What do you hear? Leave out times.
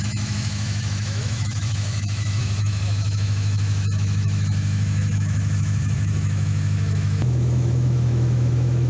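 Honda F20 four-cylinder, swapped into a Mazda B2200 pickup, running at a steady idle.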